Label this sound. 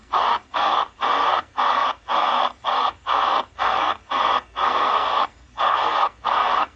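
radio static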